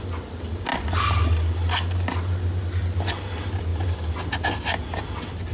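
Fingers rolling peeled boiled eggs in cornstarch in a plastic tub: faint rubbing with a few light taps and clicks, over a steady low hum.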